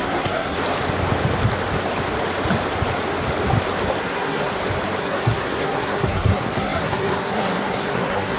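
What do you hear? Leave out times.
Shallow stream running over rocks, a steady rushing of water, with a few faint short knocks now and then.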